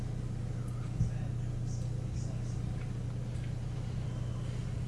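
A steady low hum, with one short soft knock about a second in.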